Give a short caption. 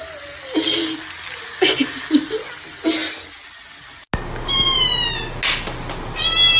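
A wet kitten under a running tap gives a string of short, low mews.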